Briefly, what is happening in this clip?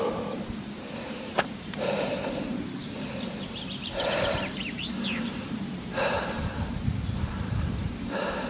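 A hiker's heavy breathing after a steep climb.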